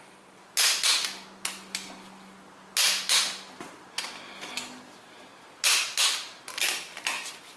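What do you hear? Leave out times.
Click-type torque wrench on cylinder head bolts: repeated sharp clicks at irregular spacing, some in quick clusters, each as a bolt reaches the set torque on the way to 70 foot-pounds.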